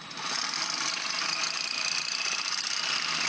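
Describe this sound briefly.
Cordless drill, switched to drill mode, boring a hole through a roof rail to pass the light bar wiring.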